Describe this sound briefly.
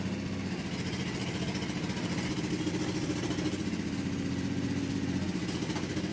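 An engine runs steadily in the background, a constant low hum that holds the same pitch throughout, with a couple of faint clicks.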